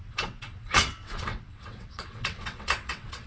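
A string of sharp, irregular clicks and knocks, a few a second, the loudest about half a second in: hand work on the RV awning arm and its mounting hardware.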